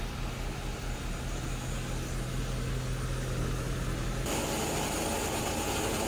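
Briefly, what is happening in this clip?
Jet airliner noise: first a steady engine hum on the apron.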